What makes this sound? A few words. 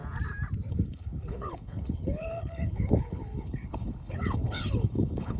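voice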